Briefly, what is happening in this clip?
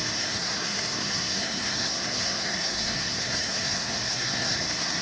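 Aquarium pump running: a steady low hum under a constant hiss, unchanging throughout.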